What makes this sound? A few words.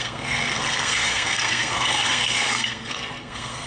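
ice skates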